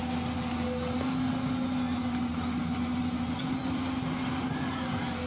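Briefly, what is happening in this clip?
Steady truck-engine drone, a continuous low hum with a held pitch that does not rise or fall.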